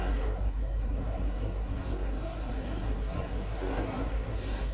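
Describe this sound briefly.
BNSF freight locomotive running with a steady low rumble, its horn sounding in repeated blasts.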